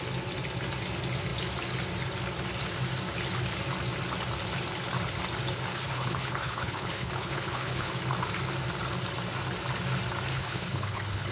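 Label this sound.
frying fish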